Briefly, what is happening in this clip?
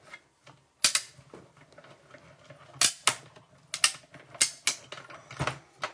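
Mini Stampin' Cut & Emboss Machine being hand-cranked, a die-cutting plate sandwich passing through its rollers: a run of irregular mechanical clicks and knocks over a low steady hum for much of it.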